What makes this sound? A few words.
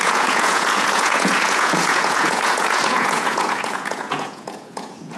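applause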